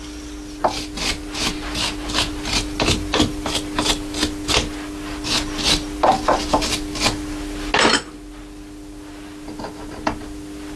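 Hand file rasping on steel in short strokes, about two or three a second, dressing the square bar so that the socket will fit. A steady hum runs underneath, and a sharp knock comes about eight seconds in, after which the strokes stop.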